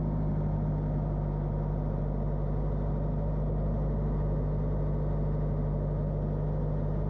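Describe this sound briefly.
Caterpillar D4C bulldozer's diesel engine running hard and steady as the blade is forced down against a chain.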